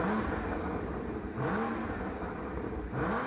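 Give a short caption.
Porsche Cayman GT4 (981) 3.8-litre flat-six free-revved in a string of sharp throttle blips, each rising in pitch and dropping back to idle. The first part is heard through the stock exhaust with its valves closed.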